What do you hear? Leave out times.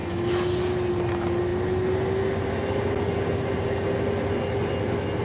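A steady engine drone.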